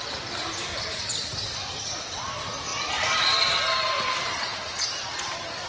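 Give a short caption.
Live indoor basketball game in a large, echoing hall: a basketball bouncing on the court, short high shoe squeaks, and voices of players and spectators calling out.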